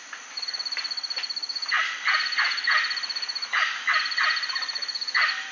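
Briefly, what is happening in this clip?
Outdoor wildlife ambience.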